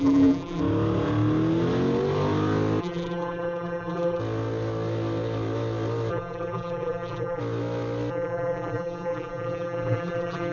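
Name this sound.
truck engine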